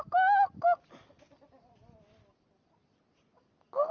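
Rooster giving a short, loud, three-part crow near the start, followed by a quieter falling run of notes, and crowing again just before the end.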